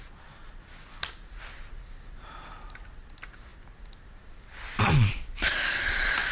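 A person sighing loudly about five seconds in, breath rushing out as the voice falls in pitch. A faint computer-mouse click comes a little over a second in.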